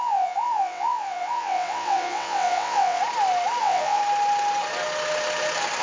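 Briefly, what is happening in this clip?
Emergency-vehicle sirens.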